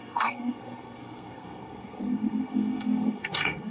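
Sharp clicks and taps of a steel pocket watch case being handled on a workbench, a fingernail at its rim: two right at the start and two more about three seconds in, with a faint low hum joining about two seconds in.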